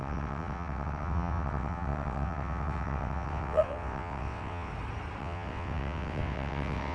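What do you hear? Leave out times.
Steady outdoor background rumble and hiss, heaviest in the low end.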